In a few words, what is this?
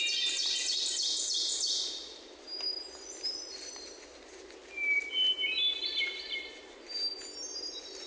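hermit thrush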